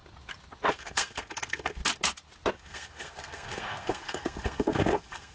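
Wooden parts knocking and tapping as small strips are set in place inside a wooden cabinet: a quick run of sharp taps. A rag rubs over the wood about three and a half seconds in, with several heavier knocks.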